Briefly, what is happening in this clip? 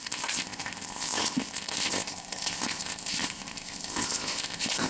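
Slime and floam bead clay being worked by hand, giving dense crackling, popping and squelching.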